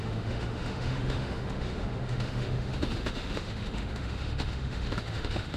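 A delivery van's engine running just ahead, a steady low hum, over street noise on a brick road. A few short clicks and knocks come in the second half.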